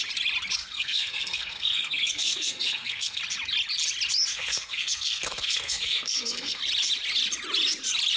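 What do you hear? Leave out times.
A flock of budgerigars chattering and warbling without pause, a dense mass of many overlapping high chirps.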